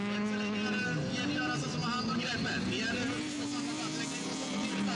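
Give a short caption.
Several bilcross (folkrace) cars racing on a dirt track, their engines revving up and falling away over and over, with sudden drops in pitch where a driver shifts or lifts off.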